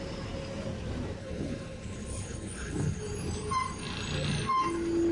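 Bus engine running with a steady low rumble, heard from inside the moving bus. Near the end come a few short pitched tones, the last a longer low held one.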